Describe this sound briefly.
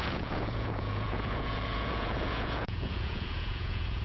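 Motorcycle engine running on the move, with wind buffeting the microphone.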